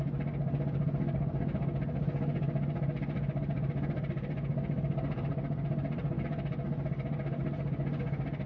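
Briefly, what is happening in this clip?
Ship's diesel engine running at a steady speed: a constant low drone with several steady higher hums above it, unchanging throughout.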